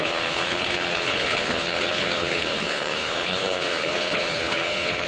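Small chainsaw engine running steadily, its pitch wavering slightly up and down, played in reverse.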